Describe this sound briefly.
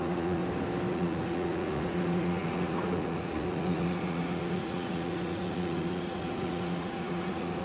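Thermwood CNC router running: a steady machine hum with several held tones, and a couple of brief whines as the head moves.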